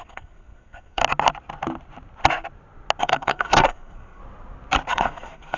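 Close handling noise: irregular scraping, rustling and sharp knocks, the loudest knock about four seconds in, as the doll and the handheld camera are moved about on bedding.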